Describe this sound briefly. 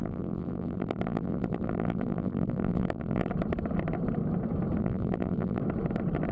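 Steady rush of wind over a bike-mounted camera's microphone, mixed with the road noise of a mountain bike's knobby tyre rolling on asphalt.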